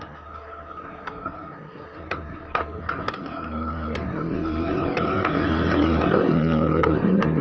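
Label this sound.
printer tray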